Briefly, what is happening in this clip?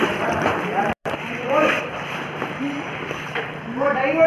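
Water splashing from a child swimming front crawl in a pool, with people's voices and calls heard throughout.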